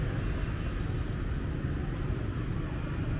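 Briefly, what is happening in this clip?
Steady city street ambience: an even, low rumble of traffic with no single sound standing out.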